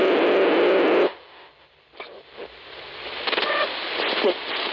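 Shortwave radio jamming noise from an Icom IC-7300 receiver in AM mode: a dense, loud hiss that cuts off about a second in as the radio is tuned away. Quieter static with scattered clicks and brief snatches of signal follows while the dial sweeps up the 6 MHz band.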